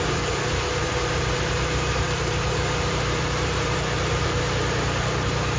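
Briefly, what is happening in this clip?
Portable sawmill running, its engine holding a steady drone under a high hiss from the saw.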